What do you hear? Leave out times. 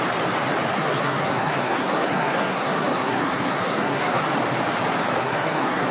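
Mountain stream rushing over rocks: a steady, unbroken wash of flowing water.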